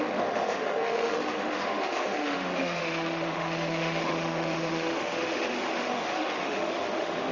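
Jet ski engine running steadily while towing a large inflatable sphere, heard from the shore; its pitch drops about three seconds in and then holds lower.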